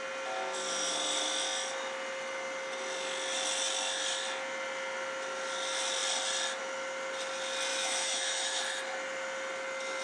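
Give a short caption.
Wood lathe running with a steady motor whine while a 3/8-inch spindle gouge cuts a slim spindle, tapering a bead.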